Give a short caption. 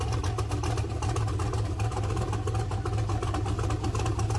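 Jeep CJ engine running loudly at idle through a side-exit exhaust, with a rapid, choppy, uneven pulse set off by a "chop button" that makes the idle lope.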